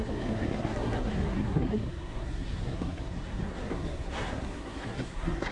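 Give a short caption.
Wind rushing over the microphone and knobby mountain-bike tyres rolling fast on a dirt trail, with the bike knocking and rattling over bumps.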